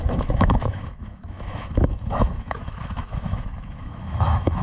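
Irregular knocks and clatter on a small wooden fishing boat over a steady low rumble of wind and water.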